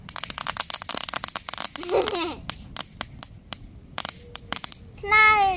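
Plant material thrown onto a campfire crackling and popping: a dense, rapid run of sharp pops for about two seconds, then scattered single pops. A child's voice comes in near the end.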